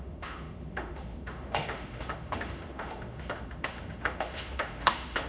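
Table tennis ball in a rally: quick, irregular sharp clicks as the ball is struck by the bats and bounces on the table, the loudest hits in the second half.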